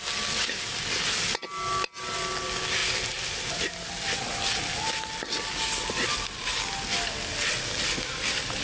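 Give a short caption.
A spatula scrapes and stirs spice powders with onions, green chillies and garlic frying in oil in a metal kadai. The steady sizzle is broken by repeated scraping strokes against the pan.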